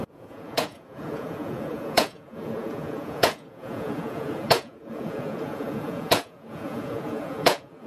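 Hammer blows on a hot cut chisel cutting the split into a red-hot steel tong jaw held in a vise: six sharp strikes, about one every second and a half. Between them runs the steady noise of a running forge.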